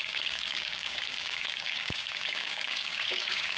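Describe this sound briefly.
Chicken drumsticks frying in a little oil in a nonstick pan: a steady crackling sizzle that grows louder as more pieces are added.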